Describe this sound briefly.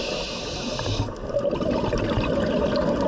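A scuba diver breathing through a regulator underwater, here on Nitrox.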